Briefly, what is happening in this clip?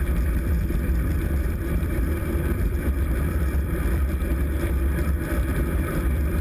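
Loud, steady wind rumble buffeting the microphone of a GoPro Hero 2 mounted on a moving bicycle's handlebars.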